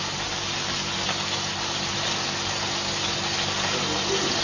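Meat patties sizzling steadily in hot fat in a frying pan.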